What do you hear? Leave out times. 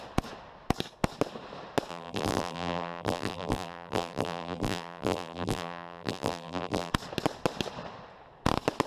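Fireworks display.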